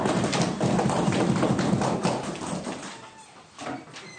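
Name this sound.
applause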